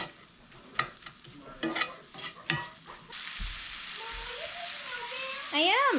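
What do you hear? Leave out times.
Diced apples in butter and brown sugar sizzling in a cast iron skillet.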